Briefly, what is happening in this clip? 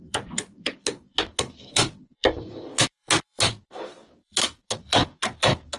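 Small magnetic balls clicking as blocks and rows of them are snapped onto a magnetic-ball structure, in quick runs of sharp clicks with short silent gaps between runs.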